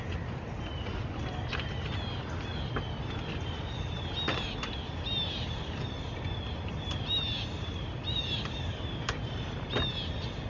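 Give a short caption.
Several sharp clicks and knocks from a hand tool and parts being worked in a car's engine bay, three of them louder, over a steady low outdoor hum, with birds chirping short repeated notes in the background.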